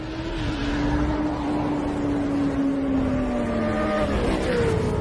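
Motor scooter engine droning at a steady pitch while riding, with wind rushing over the microphone; about four seconds in the pitch drops as it slows.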